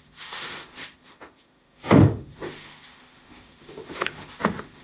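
A door thudding shut about halfway through, followed by a few lighter knocks and clicks.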